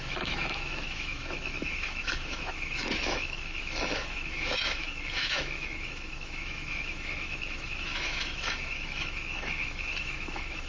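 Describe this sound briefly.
Steady cricket chirping with a spade thudding and scraping into soil several times.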